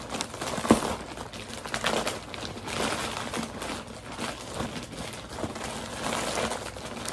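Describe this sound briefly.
Plastic shipping bag crinkling and rustling in irregular bursts as it is handled and opened, ending with a jacket in a clear plastic bag being pulled out.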